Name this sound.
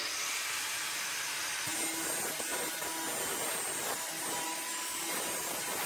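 angle grinder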